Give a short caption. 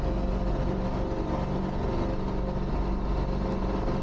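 Engines of a 2400-horsepower 2009 Donzi 38 ZRC race boat running hard at speed, a steady loud engine note with wind and water rush.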